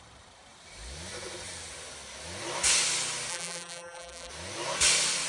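Ford Explorer's turbocharged 2.0 L EcoBoost four-cylinder revved in three throttle blips while parked, the engine note rising each time. The second and third blips are each followed by a loud, short whoosh as the turbo blow-off valve vents boost on throttle lift.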